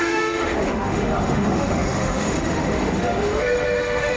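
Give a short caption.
Two long, steady vehicle horn blasts over continuous street and crowd noise.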